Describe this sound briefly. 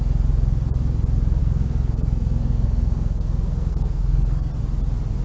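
A steady low rumble with a faint hiss above it, even throughout with no distinct events.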